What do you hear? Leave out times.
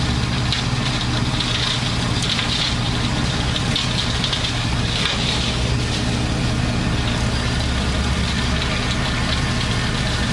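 Kubota B2650 compact tractor's three-cylinder diesel engine running at a steady speed while it drives a rotary cutter (brush hog) through briars and undergrowth.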